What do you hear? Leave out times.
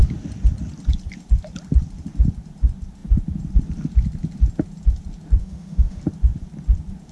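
Walking footsteps.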